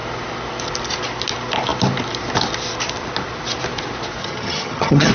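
Light plastic clicks and taps as a custom minifigure is handled and pressed onto the studs of a plastic baseplate, the sharpest click about two seconds in. A duller knock comes near the end.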